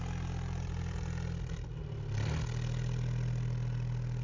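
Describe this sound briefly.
Heavy German WWII armoured vehicle's petrol engine idling steadily, its tone shifting abruptly a few times.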